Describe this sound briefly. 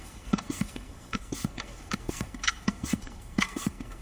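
Hand-pump vacuum oil extractor being worked.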